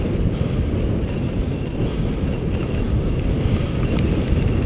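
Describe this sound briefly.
Mountain bike riding fast along a dirt singletrack: wind rushing over the microphone and tyres rumbling on the dirt, with the bike rattling and clanking over bumps now and then.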